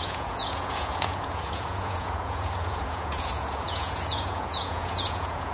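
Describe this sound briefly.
Woodland songbirds singing.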